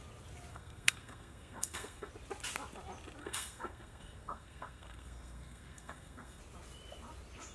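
A metal spoon clinks and scrapes against a ceramic bowl several times in the first few seconds while food is spooned in. After that come faint, short bird chirps.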